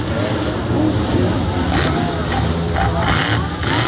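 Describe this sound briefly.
Monster truck's supercharged V8 engine revving hard again and again, its pitch rising and falling.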